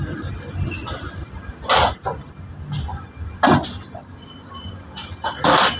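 Metal clanks and knocks from parts and tools on a stopped tractor engine being dismantled. There are single sharp knocks twice, then a louder run of three or four clanks near the end as a metal pipe is lifted off the engine.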